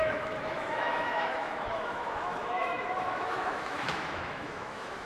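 Ice hockey rink sounds during play: indistinct voices of players and spectators echoing in the arena, with a few sharp knocks of puck and sticks on the ice and boards.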